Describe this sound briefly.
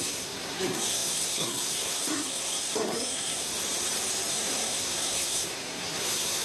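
Steady factory machinery noise.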